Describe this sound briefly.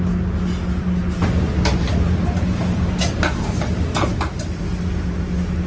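Metal ladle scraping and knocking against a large aluminium pot as diced onions and carrots are stirred, over a steady low rumble.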